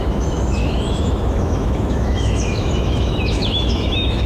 source of the river Wuhle, and also a start of a project about this river, which flows 15km through Berlin until it runs into the river Spree.
(SD702, AT BP4025)
Ahrensfelde, Germany, 28 March 2015, 15:10